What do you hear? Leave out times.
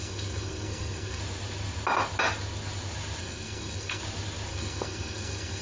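A spatula stirring in a frying pan.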